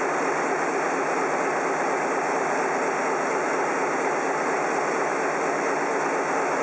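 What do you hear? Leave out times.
Large marine diesel engines running in a ship's engine room: a loud, steady drone with no change in pace.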